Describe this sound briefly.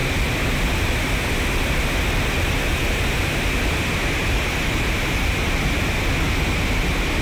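Loud, steady rushing of water pouring over a check dam, an even hiss-like sound with no pauses or changes in rhythm.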